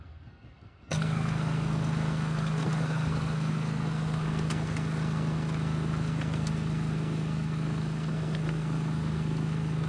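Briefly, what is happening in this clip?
Small miniature-railway locomotive engine running steadily with a strong, even hum, heard from the train while riding.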